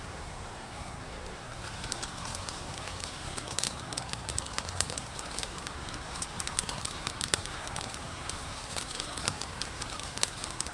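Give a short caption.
Small campfire of dry driftwood twigs and sticks crackling and popping as the freshly lit kindling catches.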